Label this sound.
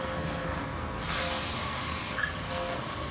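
machinery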